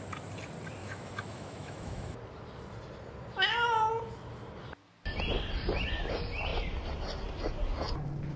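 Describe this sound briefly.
Animal calls across several quick cuts.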